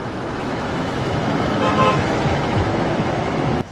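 Road traffic passing, with a vehicle horn sounding briefly about two seconds in. The traffic sound drops away suddenly near the end.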